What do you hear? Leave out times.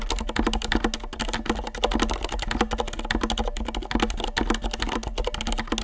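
Steady, fast typing on a Durgod Fusion mechanical keyboard fitted with Cherry Silent Red linear switches, PBT doubleshot keycaps and an aluminium plate.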